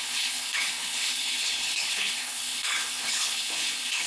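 A metal spoon stirring and scraping gobi manchurian (fried cauliflower in sauce) around a metal kadai on a gas stove at high flame, with a steady sizzle. Sharp scrapes and knocks of the spoon against the pan come at irregular intervals, roughly every half second.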